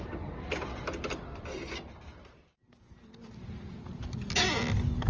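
Clicks and light plastic clatter from a boombox's cassette deck as the tape is ejected and lifted out. After a brief silence comes a low outdoor rumble and a short scraping swish as the wooden door of a little free library box is opened.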